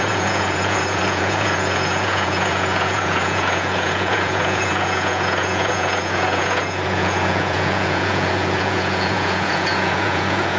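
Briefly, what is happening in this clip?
Truck-mounted borewell drilling rig running steadily while drilling, its engine drone mixed with the rush and splash of muddy water and cuttings blown out of the bore.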